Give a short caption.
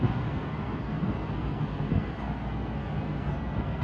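Steady engine and road noise heard from inside a moving car at city-street speed.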